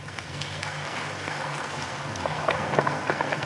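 An audience applauding at the close of a speech, the clapping growing a little stronger in the second half, over a steady low hum.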